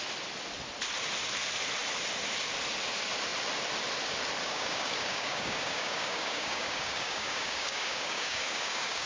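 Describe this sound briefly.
Small surf breaking and washing up a sandy beach in a steady, hissing rush of foam.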